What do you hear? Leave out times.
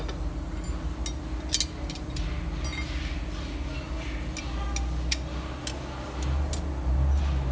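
Irregular sharp metallic clicks and clinks, a dozen or so, as steel drum brake shoes, springs and nuts are handled and set down on a concrete floor, over a steady low hum.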